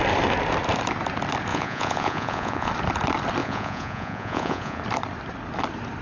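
Stroller wheels rolling along a concrete sidewalk: a steady rolling rumble with scattered clicks and rattles, growing quieter through the stretch.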